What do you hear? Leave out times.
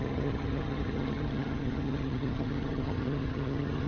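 Moto Guzzi V7 Classic's air-cooled OHV transverse V-twin running under way. Its pitch rises and falls through gear changes, with a few dips where it shifts, and otherwise holds a fairly steady speed.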